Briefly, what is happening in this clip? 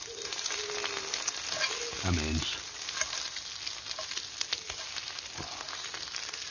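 Food sizzling in a Petromax SP32 wrought iron skillet over a campfire, a steady frying hiss with many small crackles.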